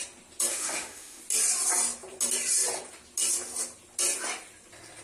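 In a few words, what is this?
spoon stirring pan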